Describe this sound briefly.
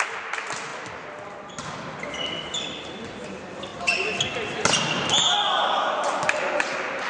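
Indoor volleyball game sounds in a large, echoing sports hall: a ball bouncing on the floor and being struck, many sharp hits throughout, with players' voices calling out.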